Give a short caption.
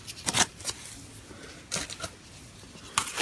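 Wrapping paper and ribbon rustling and crinkling as a small wrapped present is handled and its ribbon untied.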